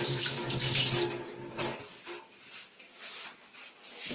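Kitchen tap running as a tomato is rinsed under it, shut off about one and a half seconds in; a few light knocks follow.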